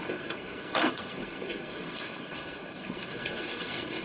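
A single sharp click about a second in, as of a tool or ink-pad case being picked up or set down on the craft table, followed by faint scuffing of an ink blending tool dabbed through a plastic stencil onto paper.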